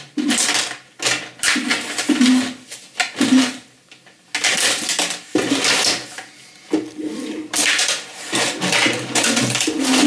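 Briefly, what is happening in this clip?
Rod table hockey in play: rapid clicking and clattering as the rods are pushed and spun, the plastic players strike, and the puck knocks about the table. The robot's electric motors whine in short bursts in between.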